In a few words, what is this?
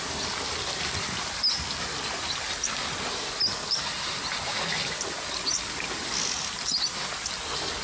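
birds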